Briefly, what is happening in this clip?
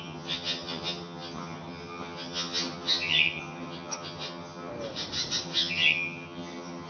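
Sooty-headed bulbul singing.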